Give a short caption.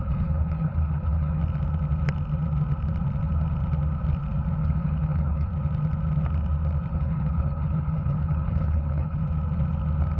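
Steady wind rush and road rumble on a handlebar-mounted action camera as a road bike rolls along at speed, mostly a deep even rumble.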